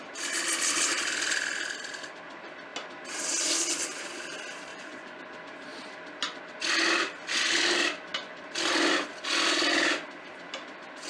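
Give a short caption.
Hand-held turning tool cutting into spinning softwood on a lathe, shaping beads and grooves on the leg.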